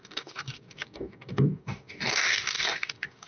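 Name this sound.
foil wrapper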